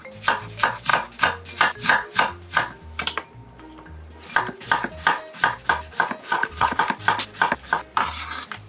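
Chef's knife slicing an onion and a cucumber on a wooden cutting board: two runs of crisp knife strokes knocking on the board, about three to four a second, with a short pause between them.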